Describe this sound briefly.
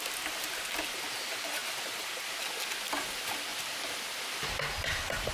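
Steady rush of a waterfall.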